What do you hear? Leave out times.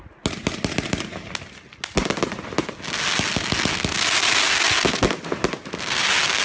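Consumer fireworks cake firing.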